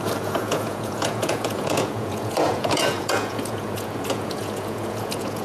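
A metal utensil clinking and scraping against a wok as a beef stir-fry in sauce is stirred: a handful of sharp, irregular clicks over a faint steady hiss.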